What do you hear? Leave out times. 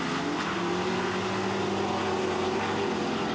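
A Camaro and a pickup truck launch side by side at full throttle on a drag strip. Their engines rev up hard and climb through the gears as they pull away down the track.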